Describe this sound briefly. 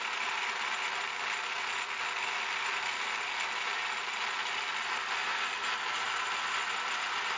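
Milling machine spindle running with an end mill cutting the bore of a 4340 chromoly steel gear blank while the rotary table is turned by hand: a steady machining noise with a few held tones.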